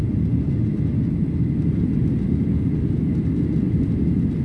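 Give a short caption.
Steady cabin noise of a Boeing 737-800 climbing after takeoff, heard from a window seat by the wing: a loud, even low rumble of its CFM56-7B turbofan engines and rushing air, with a faint high steady whine above it.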